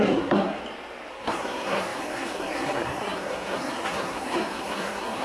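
Handheld blowtorch flame running with a steady hiss as it heats a steel plate, after two sharp knocks of metal or wood being bumped, about half a second and half a second in.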